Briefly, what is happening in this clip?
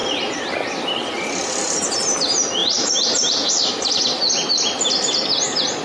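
Songbird singing: two long phrases of rapid, high sweeping notes.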